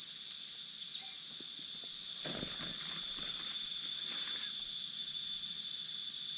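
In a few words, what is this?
insects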